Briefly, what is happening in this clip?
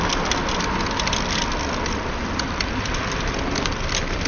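Electric scooter ride on city streets: a steady low rumble of the wheels on the pavement, with frequent small rattles and clicks.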